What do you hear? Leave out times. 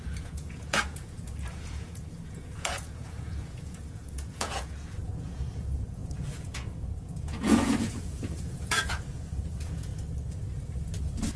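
Cooking clatter.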